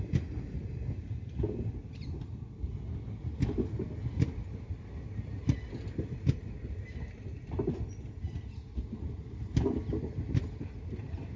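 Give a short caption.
Passenger train coaches rolling past close by: a steady low rumble.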